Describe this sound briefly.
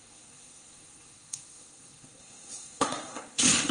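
Hands handling small tools on a table: mostly quiet.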